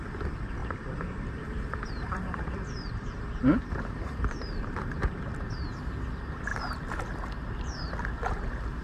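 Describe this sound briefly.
Steady low wind rumble on the microphone.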